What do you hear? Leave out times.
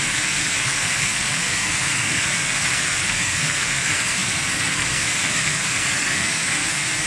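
Bigăr waterfall's many thin streams of water falling off a moss-covered rock into the pool below, a steady splashing hiss.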